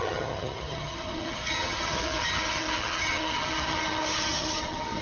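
Diesel freight locomotives passing close by, engines running steadily over the rumble and clatter of wheels on the rails, then freight cars rolling past; the tail of a horn blast fades out at the very start.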